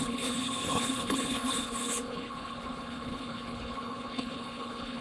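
Lathe parting tool cutting into a spinning metal bar, the cutting noise coming in uneven pulses as the feed is pecked in and out to break the chips. About two seconds in the cutting stops abruptly, leaving the steady hum of the lathe running.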